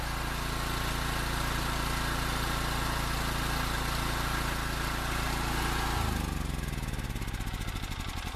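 Portable generator's gasoline engine running steadily just after being pull-started, its clogged carburetor freshly cleaned. About six seconds in it is switched off and winds down, its pitch falling and its firing pulses fading away.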